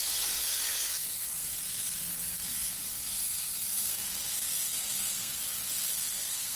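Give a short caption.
Angle grinder with a twisted-wire steel cup brush scouring rust off a square steel tube: a steady, harsh hiss of wire on metal over the faint whine of the motor.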